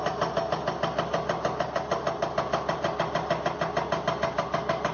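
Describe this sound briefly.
Hydraulic rock breaker on an L&T-Komatsu PC200 excavator hammering boulders: a rapid, steady pounding of the steel chisel on rock over the running diesel engine.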